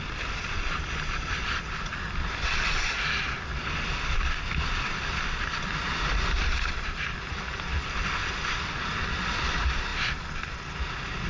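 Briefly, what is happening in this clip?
Skis sliding and carving turns on packed, chopped-up snow.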